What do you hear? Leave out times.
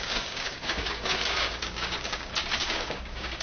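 Rustling and knocking as bags and filming kit are handled and the handheld camera is moved about.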